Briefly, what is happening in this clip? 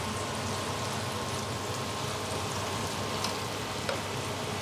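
Hoisin sauce and water sizzling in a hot wok of fried garlic, ginger and spices as it is stirred.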